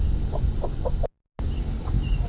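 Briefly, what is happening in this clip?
Bird calls.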